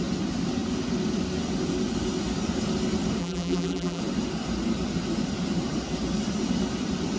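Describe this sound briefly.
Jet engines of a wide-body twin-jet airliner at takeoff power: a steady, loud, low roar that does not rise or fall.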